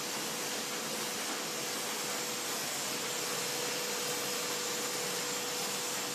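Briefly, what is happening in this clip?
Foliant laminating machine running steadily, a continuous whirring hum of its motor and rollers as sheets feed through.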